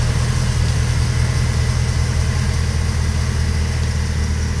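Mercedes CLS55 AMG's supercharged 5.4-litre V8 running at low, steady revs through an exhaust with the resonators and secondary cats removed, a deep drone that slowly fades as the car pulls away.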